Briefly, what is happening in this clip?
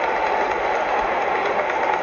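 Steady murmur of a ballpark crowd.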